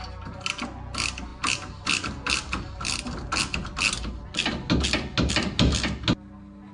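Hand socket ratchet clicking in quick strokes as a nut on the front suspension is tightened. The clicks stop abruptly a little over six seconds in.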